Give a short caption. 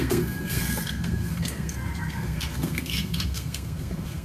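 Handbag and its striped fabric strap being handled and adjusted: faint, scattered small clicks and rustles from the strap hardware and bag, over a low steady hum.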